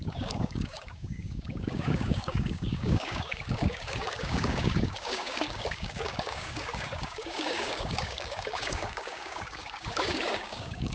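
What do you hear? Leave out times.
Water splashing and trickling around a small boat moving along a river.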